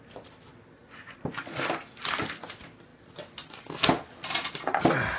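A wooden 2x4 being set down on a plywood workbench and the aluminium engine cases shifted and set onto it: a string of knocks and scrapes, the sharpest clunk about four seconds in, and a short squeak whose pitch falls near the end.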